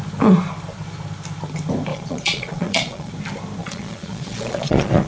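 Someone sipping and swallowing a drink from a mug, soft and wet with a few faint clicks, then a single low thump about four and a half seconds in.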